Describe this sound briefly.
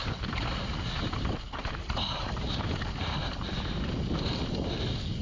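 Mountain bike descending a rough trail at speed: wind rushes over the microphone while the tyres roll on dirt and the bike rattles and knocks over the bumps.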